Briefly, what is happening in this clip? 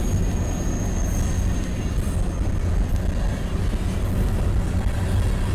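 Freight train of loaded covered hopper cars rolling past close by: a steady, loud rumble of steel wheels on the rails.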